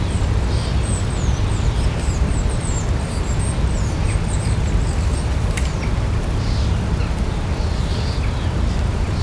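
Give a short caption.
Small birds chirping and singing at intervals.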